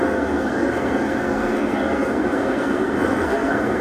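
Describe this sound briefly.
Steady running noise of a passenger train coach moving at speed, heard from inside the carriage at the window.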